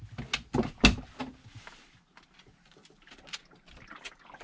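Two sharp knocks about a second in, then faint scattered clicks and rustles of someone moving about in a small boat cabin.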